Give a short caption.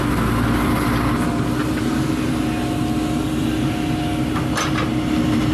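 JCB 3DX backhoe loader's diesel engine running steadily as the backhoe works, with a few short sharp clanks scattered through.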